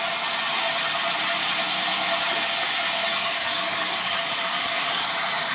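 Vertical band saw cutting through a debarked meranti board, a steady high-pitched rushing noise of the blade in the wood along with the running machinery.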